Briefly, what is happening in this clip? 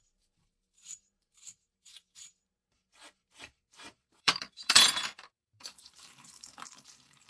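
Small metal parts of a 1930s SOLO squeeze lighter handled, scraped and clicked against a wooden floor.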